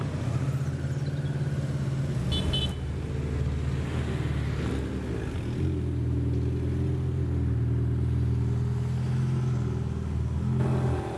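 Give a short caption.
Supercar engine running with a steady deep drone, with small shifts in level and pitch.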